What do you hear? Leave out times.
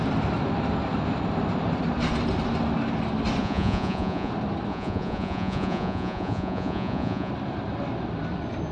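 Inside a moving Scania L94UB Wright Solar single-deck bus.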